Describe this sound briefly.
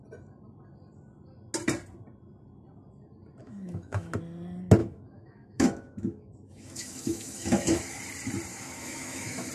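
Hard knocks and clacks as the plastic lid and ceramic inner pot of an electric stew pot are handled.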